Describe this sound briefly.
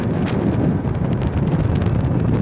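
Wind buffeting the microphone on a moving Royal Enfield Bullet motorcycle, with the bike's single-cylinder engine running underneath.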